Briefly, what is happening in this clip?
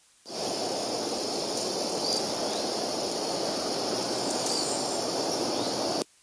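Steady low rushing noise from an outdoor nest-camera microphone, with a few faint high chirps.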